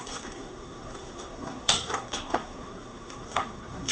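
Close-miked chewing of Popeyes fried chicken, its crispy breading crunching in a string of short, sharp crunches, the loudest about two seconds in.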